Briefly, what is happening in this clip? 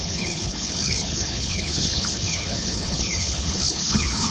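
Steady high-pitched insect chorus.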